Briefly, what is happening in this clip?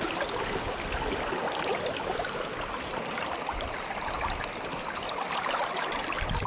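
River current flowing, a steady rush of water.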